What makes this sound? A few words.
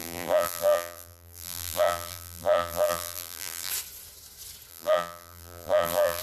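dog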